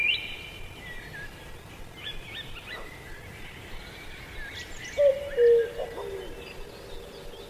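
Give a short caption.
Birds chirping against steady outdoor background noise.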